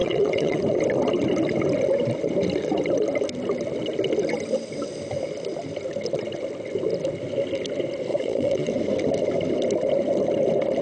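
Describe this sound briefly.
Scuba diver breathing through a regulator underwater.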